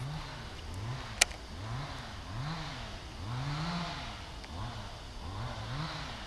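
Baitcasting reel being cranked: a low gear whine that rises and falls in pitch with each turn of the handle, a little more than once a second. A single sharp click comes about one and a half seconds in.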